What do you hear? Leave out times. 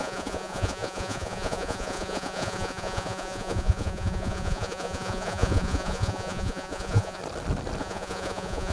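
Steady babble of a football crowd, many voices blending together.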